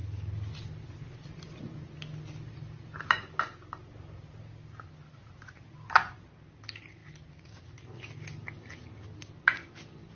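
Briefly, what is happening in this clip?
Slime being stretched, squeezed and pressed by hand, making soft sticky crackles over a low steady hum, with four sharp clicks spread through it.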